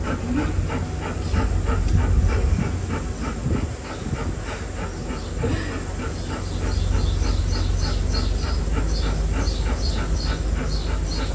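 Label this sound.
dog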